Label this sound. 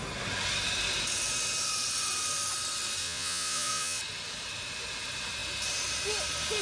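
hiss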